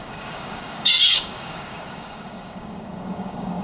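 American pika calling once, about a second in: a single high, squeaky call lasting under half a second.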